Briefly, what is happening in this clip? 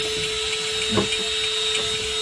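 A motor running with a steady, even hum and a thin high whine, with scattered light knocks and clicks over it.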